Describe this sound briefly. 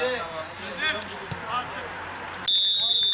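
Referee's whistle blowing for full time.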